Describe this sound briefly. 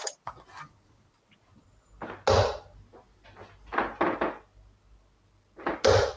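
Steel-tip darts hitting a bristle dartboard.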